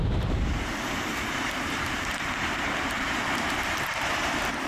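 Breaking surf and sea wash, a steady rushing hiss that swells a little about four seconds in. Wind rumbles on the microphone for the first second or so.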